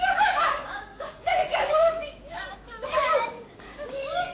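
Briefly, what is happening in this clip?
High-pitched women's voices giving wordless, wavering cries in bursts, mixed with laughter.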